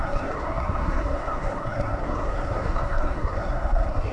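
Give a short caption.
Electric bike's motor whining at a steady pitch while riding a dirt trail, over a heavy low rumble of wind on the microphone and tyres on the ground.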